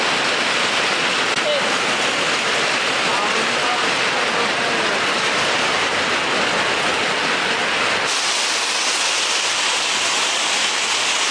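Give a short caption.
Heavy rain pouring off tarpaulin awnings and splashing onto wet pavement and a parked scooter, a dense, steady hiss of water.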